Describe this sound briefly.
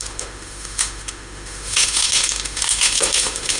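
Dry, papery skin of a red onion crackling and tearing as it is peeled off by hand.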